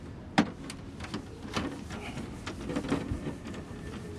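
Screwdriver prying the plastic front plate and trim clips of an Audi A4 grille: irregular sharp plastic clicks and scrapes, the loudest just over half a second in.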